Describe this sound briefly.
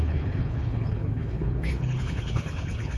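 Outdoor street ambience.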